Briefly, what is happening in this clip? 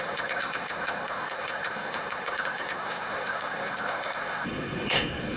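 Rotary switch knob on a bench test box being turned through its detents.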